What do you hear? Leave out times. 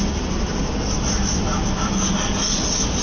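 Pencil scratching across drawing paper on an easel as a portrait is sketched: a few longer strokes.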